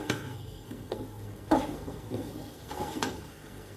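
A flat spatula stirring lemon pieces and chillies frying in oil in a metal kadhai: a few sharp scrapes and knocks against the pan over a faint sizzle.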